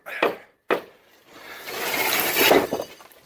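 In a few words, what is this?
hammer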